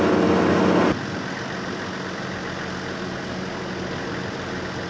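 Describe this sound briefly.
Engine hum and road noise of a moving car, steady and loud.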